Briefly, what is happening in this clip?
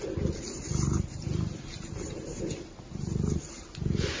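Domestic cat purring in low, pulsing waves while it sniffs and nibbles catnip, with a few brief rustles of the leaves.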